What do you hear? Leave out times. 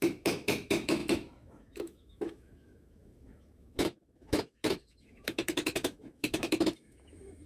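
Wood-carving chisel being struck into a block of wood with a mallet: groups of quick, sharp knocks, several in a row, broken by short pauses and some single strikes.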